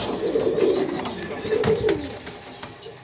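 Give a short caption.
Argovien white-tailed pigeons cooing.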